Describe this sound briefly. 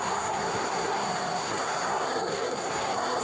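Bosch hand blender running steadily in a jar of milk and vanilla ice cream powder, mixing it into a liquid ice cream mix, with a steady motor whine.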